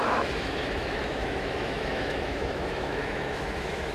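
Steady outdoor background noise with an uneven low rumble; a louder sound cuts off about half a second in.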